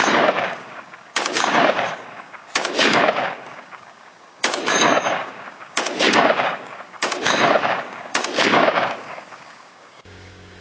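Bullpup carbine fired in about seven groups of shots, several of them quick pairs. Each report is sharp, with a long echo rolling after it.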